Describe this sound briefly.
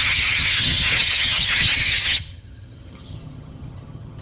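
Compressed-air blow gun blasting air through a cleaned small-engine carburetor body to blow it dry.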